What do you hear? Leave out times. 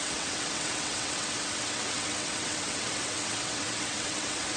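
Steady, even hiss with a faint steady hum underneath, unchanging throughout.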